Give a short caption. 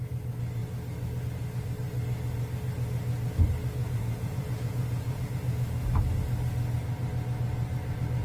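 Scattered sharp metal knocks as the tractor's hydraulic lift housing is lifted and struck down to drive the cylinder head and piston out, over a steady low machine hum.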